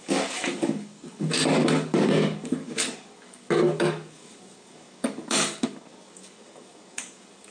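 A few short knocks and rustles of hands handling a table fan's stator coil and its test wires on a workbench, with quiet gaps between them.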